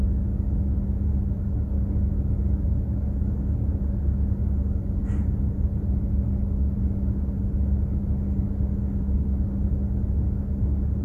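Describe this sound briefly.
Container ship's engine and machinery heard aboard while under way: a steady deep rumble with a constant low hum.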